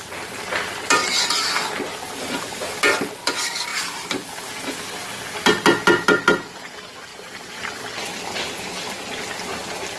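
Chicken and potato curry sizzling in a karahi while a spatula stirs it, scraping and knocking against the pan. A quick run of about five ringing clanks comes about five and a half seconds in, after which only the steady sizzle remains.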